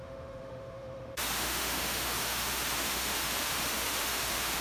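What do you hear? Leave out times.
Pneumatic needle scaler (chipping gun) running continuously, its needles hammering rust and scale off steel.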